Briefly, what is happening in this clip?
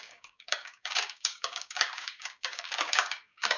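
Parchment paper crinkling and tearing as it is peeled away from the sides of a baked cheesecake. It comes in three long stretches.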